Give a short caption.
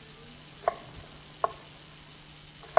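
Chef's knives chopping onion and portobello mushrooms on wooden cutting boards.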